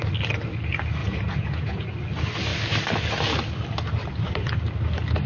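Several kittens crunching and chewing dry cat kibble off cardboard, heard as scattered small crunchy clicks over a low steady hum. About two and a half seconds in there is a brief rustle with one sharp click, the loudest sound.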